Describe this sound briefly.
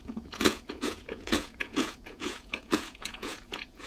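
A chocolate bar being bitten and chewed close to the microphone, with many sharp, irregular crunches throughout.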